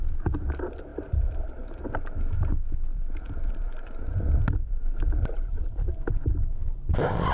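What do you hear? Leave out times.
Underwater sound heard through a camera housing: a steady low hum with scattered clicks and knocks as a speargun and a speared fish on its shaft are handled.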